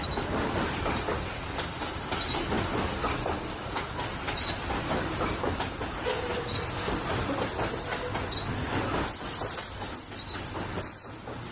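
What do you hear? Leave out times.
Freight train's cars rolling past close by: a steady rumble and rattle of wheels on the rail.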